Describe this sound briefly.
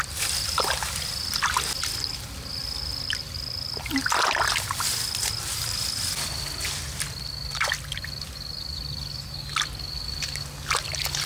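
Bare hands squelching and sloshing in a small muddy, water-filled hole among grass, with scattered wet splashes.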